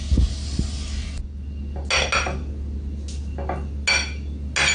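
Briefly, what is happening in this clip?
A metal fork clinking and scraping against a ceramic dinner plate: a series of sharp clinks.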